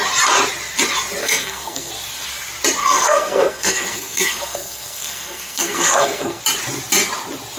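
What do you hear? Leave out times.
A steel ladle stirring and scraping chicken curry around a metal kadai, in irregular clusters of strokes with a few sharp clinks of metal on metal. Under it the thick masala gravy sizzles faintly as it fries.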